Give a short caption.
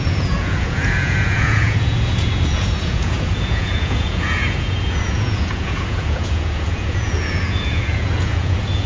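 Crows cawing now and then, and a small bird repeating a short falling chirp, over a steady low rumble.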